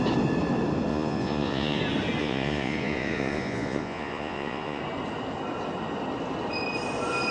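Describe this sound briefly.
Manchester Metrolink T68 trams running on street track, their wheels squealing in high, shifting tones on the curves, over a steady hum of city street noise.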